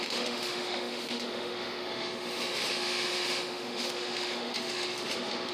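Paper drink-mix packets being shuffled and handled on a countertop: a light rustle with scattered ticks and taps. A steady low hum runs underneath.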